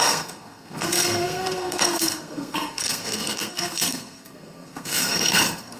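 Knife sawing through the crisp crust of a freshly baked white loaf, the crust crackling in a run of sharp clicks over several strokes.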